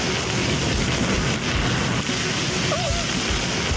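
Turkey-fryer oil fire burning with a steady rushing roar.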